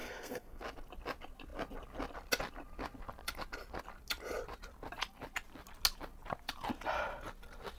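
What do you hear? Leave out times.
Close-miked eating of janchi guksu noodles.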